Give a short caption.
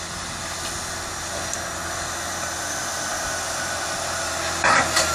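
Case IH Quadtrac 600 tracked tractor's diesel engine running under load as it pushes earth and brush, its pitch rising and falling with the work.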